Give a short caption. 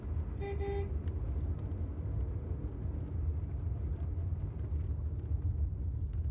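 Vehicle engine running with heavy road rumble, heard from inside the cabin while driving.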